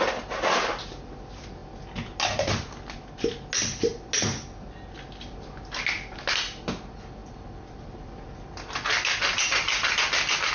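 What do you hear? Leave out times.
Sharp clinks of ice and metal bar tools as ice cubes are dropped with tongs into a metal cocktail shaker tin.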